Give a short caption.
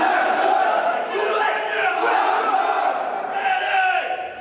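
Many male voices shouting at once: a platoon of Marine recruits yelling together in a large hard-walled squad bay, with drill instructors shouting among them.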